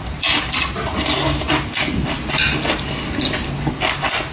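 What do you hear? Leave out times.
Eating sounds: chewing, slurping and lip-smacking on rice and boiled chicken in a run of short wet clicks, with chopsticks now and then tapping a porcelain bowl.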